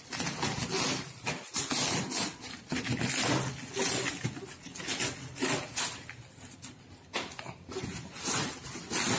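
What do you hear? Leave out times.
A parcel being torn open by hand: the crinkly white wrapping sheet ripping and rustling and the cardboard box beneath being pulled open, in irregular bursts of tearing and crackling.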